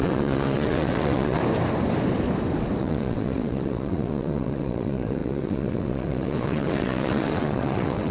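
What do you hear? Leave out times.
Sea surf washing and breaking on a beach, with wind buffeting the microphone.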